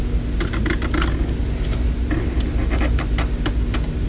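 Sharpie fine-point marker tip scratching across legal-pad paper in short drawing strokes. The strokes come in two runs, one from about half a second to one and a half seconds in and one from a little after two seconds until near the end, over a low steady hum.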